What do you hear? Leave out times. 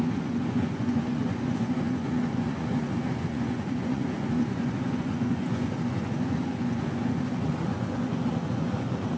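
A steady low machine hum, even throughout.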